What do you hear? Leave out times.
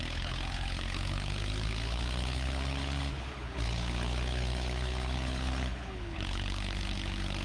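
Swaraj 855 tractor's three-cylinder diesel engine revving hard under load as the tractor spins on its rear wheels.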